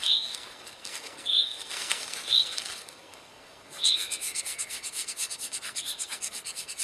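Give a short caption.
Plastic bag rustling and crinkling as it is handled.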